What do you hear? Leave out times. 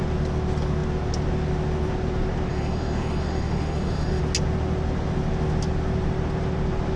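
Inside a delivery truck's cab at steady motorway speed: an even engine drone with tyre and road noise. A few faint clicks come through it.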